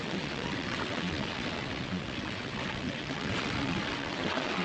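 Steady wash of waves on the shore with wind noise on the microphone.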